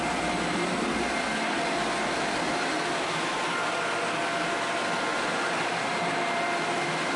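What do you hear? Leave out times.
Electric floor sander screening a hardwood floor, its motor running steadily with a faint whine that comes and goes.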